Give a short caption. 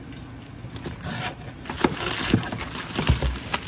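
Cardboard shipping box being opened and bubble-wrapped items pulled out: irregular scraping and rustling of cardboard and plastic wrap.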